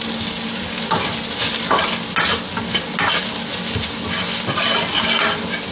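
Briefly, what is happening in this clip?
Sliced okra frying in oil and spices in a stainless steel pan on high heat, sizzling steadily while a metal spoon stirs it, the spoon clinking and scraping against the pan several times.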